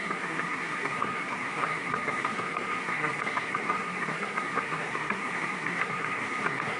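Light, irregular clicking, several times a second, from a small hex driver being twirled to drive screws into the front shock tower of an RC truck, over a faint steady hum.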